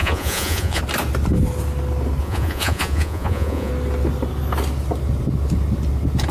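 BMW E36's electric fuel pump running with the key on, a steady low hum as it pressurizes the fuel system, with several sharp clicks over it.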